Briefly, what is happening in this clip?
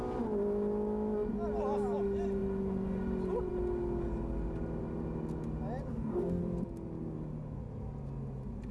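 Ferrari 458 Italia's 4.5-litre V8 heard from inside the cabin: the engine note climbs under full throttle.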